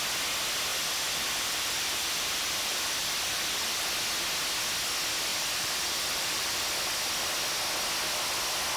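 Two cordless impact drivers, a Ridgid Octane 18-volt brushless and a Hitachi/Metabo triple hammer, hammering side by side as they drive half-inch lag bolts into a 4x4 with no pilot holes. A loud, steady, dense noise with no single blows standing out.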